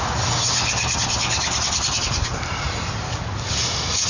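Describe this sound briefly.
Wooden hand-drill spindle spun back and forth between the palms in the notch of a split 2x4 fireboard: a dry, rasping grind of wood on wood, friction drilling to build an ember.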